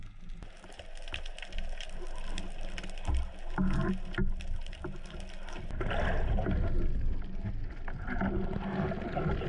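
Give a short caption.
Sea water sloshing and rushing around a camera mounted on a speargun as the diver moves through the water.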